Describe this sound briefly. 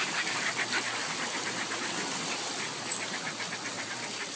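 A large flock of seabirds in a feeding frenzy over fish scraps, giving a dense, continuous chatter of harsh cackling calls.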